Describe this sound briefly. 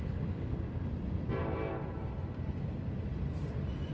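Diesel locomotive's multi-note air horn blowing.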